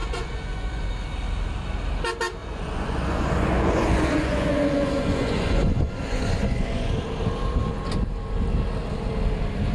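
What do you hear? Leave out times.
Road traffic on the bridge: a steady rumble of passing vehicles.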